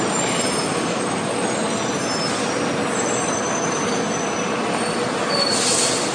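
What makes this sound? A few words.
traffic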